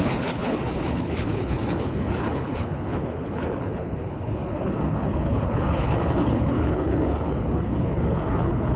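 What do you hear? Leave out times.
Aircraft engine noise as a plane flies over.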